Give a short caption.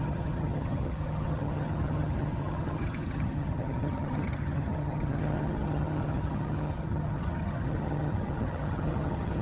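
Detroit Diesel Series 60 straight-six diesel of a Freightliner Classic XL running steadily at highway speed, heard from inside the cab along with road noise.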